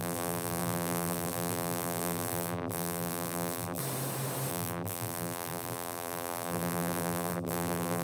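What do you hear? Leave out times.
Compressed-air gravity-feed paint spray gun hissing steadily while spraying paint, with a steady low hum underneath. The top of the hiss drops out for a moment now and then as the spray is interrupted.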